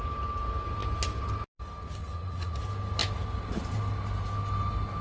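A machine running steadily: a low rumble with a constant high whine over it, and a few light knocks. The sound drops out completely for an instant just under two seconds in.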